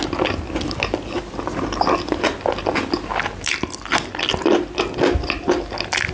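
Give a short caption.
Close-miked eating sounds: biting and chewing a hand-eaten meal of rice, sambal-smashed fried omelette and raw vegetables.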